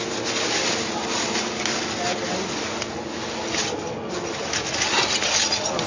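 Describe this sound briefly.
Plastic bag crinkling and jagged metal missile fragments clinking and clattering as they are handled and tipped out onto a concrete floor.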